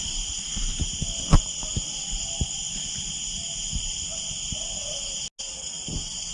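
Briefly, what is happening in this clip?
Steady chorus of night insects, a continuous high-pitched trill.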